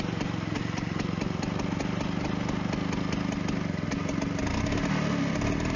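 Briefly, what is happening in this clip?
McCulloch Pro Mac 605 58cc two-stroke chainsaw engine running.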